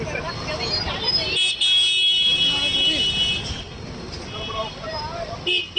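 A vehicle horn in stalled street traffic, sounding steadily for about two seconds starting a bit over one and a half seconds in, with another short honk near the end. Low traffic noise runs underneath, along with voices of people close by.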